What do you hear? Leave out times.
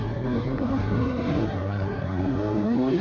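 Pit bike engine under hard riding, revving up and easing off again and again.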